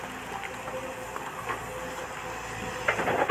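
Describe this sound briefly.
Volvo crawler excavator running steadily with a constant whine.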